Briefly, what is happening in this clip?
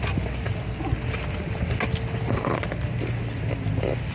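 Narrow long-handled digging spade chopping into dry soil and roots around a tree: a handful of short sharp chops and thuds spread out.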